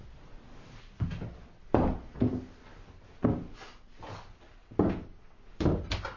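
A series of about eight irregular knocks and thumps on wood, roughly one every half second to second, as someone moves about handling doors or furniture.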